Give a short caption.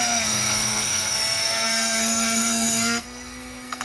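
Handheld rotary tool spinning a small abrasive stone against the port wall of an aluminium chainsaw cylinder: a steady high whine with a grinding hiss, stone-finishing the port during porting.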